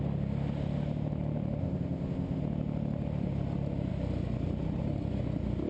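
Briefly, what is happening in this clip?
Yamaha YZ250FX single-cylinder four-stroke off-road motorcycle engine under way, its revs rising and falling again and again as the throttle opens and closes.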